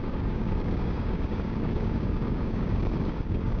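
Steady riding noise from a VOGE 300 Rally cruising at about 80 km/h, its single-cylinder engine held near 5,300 rpm, with wind rushing over the microphone.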